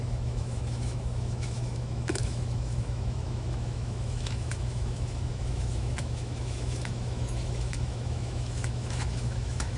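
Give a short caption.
Leafy herb sprigs being picked off by hand: small irregular snaps and leaf rustles over a steady low hum.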